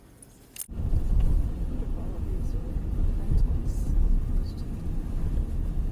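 About half a second in, a sudden cut from a quiet room to outdoors, where wind buffets the microphone in a loud, uneven low rumble.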